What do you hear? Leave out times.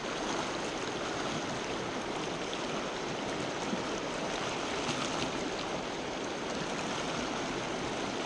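Shallow rocky mountain stream rushing over stones and riffles: a steady, even rush of water.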